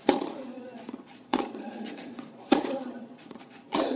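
Tennis ball struck by rackets in a baseline rally: four sharp hits about 1.2 s apart.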